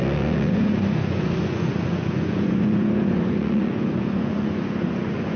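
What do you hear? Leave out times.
Road traffic passing by: a steady wash of tyre and engine noise.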